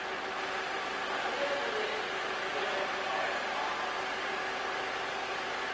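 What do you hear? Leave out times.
Forklift engine running steadily with people talking in the background.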